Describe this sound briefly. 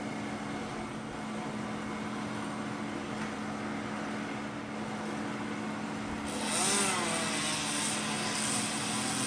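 Bucket truck's engine running steadily.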